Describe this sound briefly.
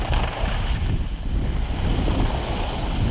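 Wind buffeting the microphone of a camera carried by a skier moving downhill, with the hiss of skis on packed snow swelling and fading with the turns.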